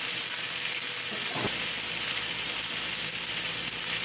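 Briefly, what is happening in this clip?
Two New York strip steaks and chopped garlic searing in a hot pan, with a steady sizzle and small crackles from the spitting fat.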